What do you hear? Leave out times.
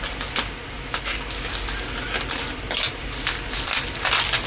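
Bubble-wrap packaging crinkling and tearing as a parcel is unwrapped by hand, in irregular crackles.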